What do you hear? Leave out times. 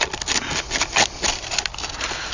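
Knife blade cutting and prying open a rusted, corroded sheet-metal WWII German gas mask canister: irregular scraping, crunching and crackling as the brittle rusted tin is torn apart.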